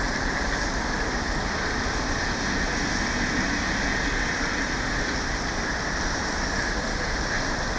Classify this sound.
Soundscapes > Nature